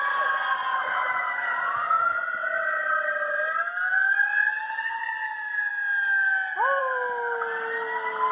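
Emergency-vehicle sirens wailing, several overlapping tones slowly rising and falling in pitch. About six and a half seconds in, a new tone cuts in, jumps up sharply and then slides slowly down.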